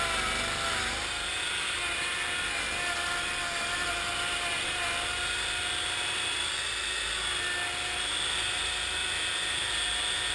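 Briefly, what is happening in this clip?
1974 Cushman Trackster's engine running steadily as the tracked vehicle drives through marsh, its pitch wavering up and down several times.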